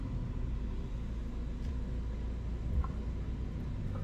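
A car's running engine heard from inside the cabin: a steady low rumble.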